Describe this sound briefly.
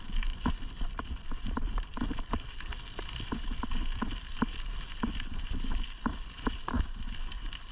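Riding a bicycle on a paved trail, heard from a camera on the bike: wind rumbling steadily on the microphone, with frequent sharp clicks and rattles.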